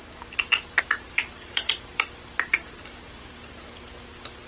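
Steel parts of a 1911 pistol frame clicking and knocking together as they are fitted during reassembly: about ten short, sharp metallic clicks in quick, uneven succession over two seconds, then quiet handling.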